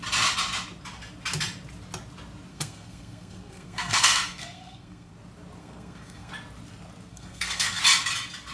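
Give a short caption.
A whole flounder being handled on a plastic cutting board: a few short rubbing swishes of a cloth and the fish, and several light knocks against the board, over a steady low hum.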